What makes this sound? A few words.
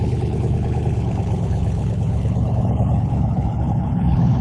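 car engine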